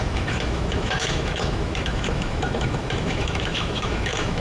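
Light, irregular metallic clicks and taps of a thin metal pick probing inside the open crankcase of a Briggs & Stratton single-cylinder engine, fishing for fragments of a broken camshaft compression release.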